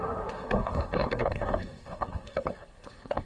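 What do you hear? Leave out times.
Basketball game on a hardwood gym floor.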